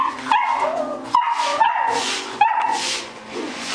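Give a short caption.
Puppies yipping.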